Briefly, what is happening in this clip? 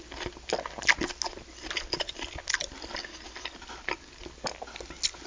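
A man chewing mouthfuls of a Burger King Whopper close to the microphone, with many short wet mouth clicks.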